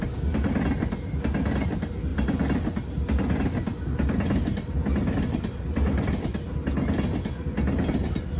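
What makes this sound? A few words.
freight train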